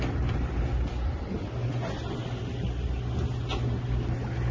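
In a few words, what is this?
boat engine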